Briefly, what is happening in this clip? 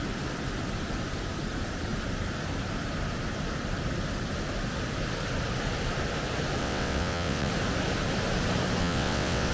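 Creek water spilling over a low weir onto rocks.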